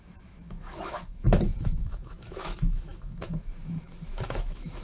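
The packaging of a Bowman Chrome trading-card box being torn open by gloved hands: a series of short tearing and rubbing rasps, the loudest about one and a half seconds in.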